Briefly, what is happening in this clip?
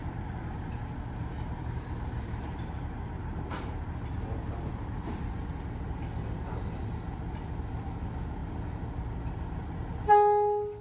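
Diesel train engine idling.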